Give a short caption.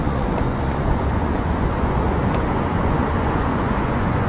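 Steady outdoor city background noise: an even, continuous rumble and hiss with no distinct events, broken only by a few faint ticks.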